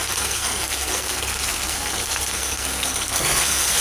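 Fried cauliflower in sauce sizzling steadily in a pan on the stove. A wooden spatula starts stirring it near the end, adding soft scraping knocks.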